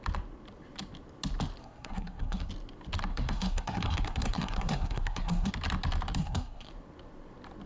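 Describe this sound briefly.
Typing on a computer keyboard.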